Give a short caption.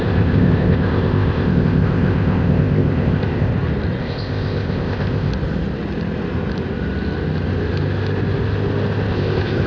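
Motorcycle engine running steadily at cruising speed, heard from the rider's seat together with road noise.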